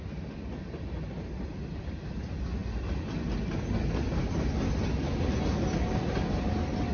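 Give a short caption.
Freight cars of a passing CSX train rolling by close.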